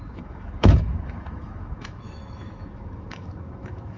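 A Skoda estate's front car door swung shut with a single loud thunk about a second in, then a few faint clicks.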